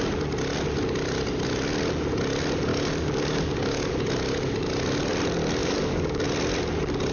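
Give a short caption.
Four-stroke carburetted petrol engine on a test stand, running steadily just after starting, its pistons fitted with rubber piston rings in place of metal ones.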